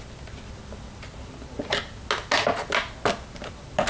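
Clear plastic blister insert flexed and clicking as a vinyl Funko Pop figure is popped out of it. After a quiet first couple of seconds come several short, sharp plastic clicks and crackles.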